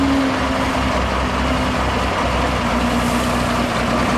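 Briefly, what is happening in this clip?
Diesel engine of a 6x6 Mercedes-Benz trial truck running at low revs as it crawls over rough ground.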